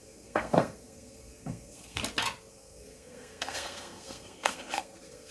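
Cardboard tablet packaging being handled: a few soft knocks and taps, the loudest pair just under a second in, a short rustle about two-thirds through and light clicks near the end.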